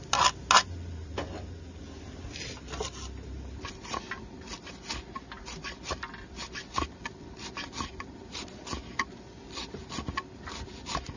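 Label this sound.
knife chopping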